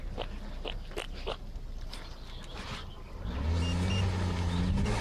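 Hyundai Santa Fe SUV crawling up a muddy forest track under engine power: its engine hum comes in about three seconds in and grows louder as the car nears. Before that, a run of sharp crackles and clicks.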